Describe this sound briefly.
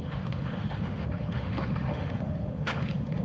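Muddy water sloshing and splashing as hands pack mud around a bamboo basket trap set in a shallow, flowing channel.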